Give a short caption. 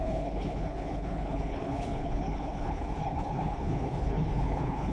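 Interior sound of a C151B MRT electric train accelerating.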